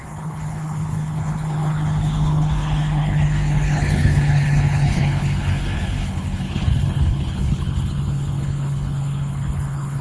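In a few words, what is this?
engine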